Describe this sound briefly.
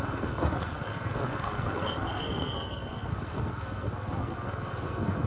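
Steady rumble of a vehicle travelling along a dirt road, with wind buffeting the microphone.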